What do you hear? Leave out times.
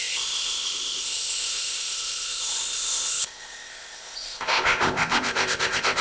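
A hand file rasping a wooden sword-handle blank clamped in a vise.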